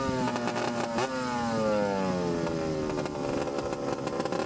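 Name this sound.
boat engine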